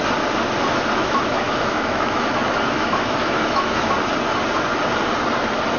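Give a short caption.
Onion masala and ground spices frying in oil with a steady sizzle, stirred with a steel ladle that scrapes and taps the pot now and then.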